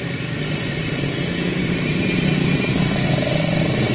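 Steady machinery running: a low engine-like hum under an even hiss, with no change in pace.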